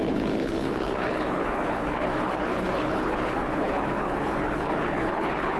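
Speedway motorcycles, 500 cc single-cylinder bikes, racing at high revs in a steady, wavering engine drone.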